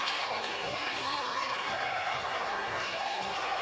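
Basketball bouncing on a hardwood court during play, in a large gym full of crowd chatter and voices.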